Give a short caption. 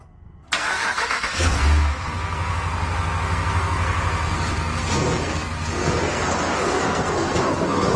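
A short horn chirp.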